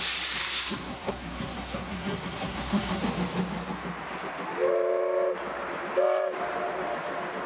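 Steam locomotive C58 239 working: hissing steam and exhaust chuffs, then two whistle blasts past the middle, a longer one followed by a short one.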